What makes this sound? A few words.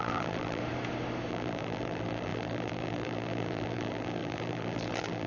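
microwave oven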